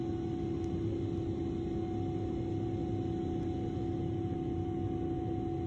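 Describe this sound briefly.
Boeing 777-300ER's GE90-115B turbofan engines at climb power, heard inside the cabin: a steady, loud rush of engine and air noise with a constant droning tone.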